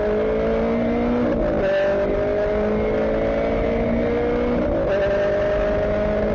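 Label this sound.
race car engine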